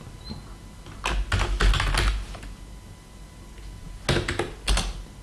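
Computer keyboard being typed on: a run of keystrokes about half a second in, then a few more clicks near the end.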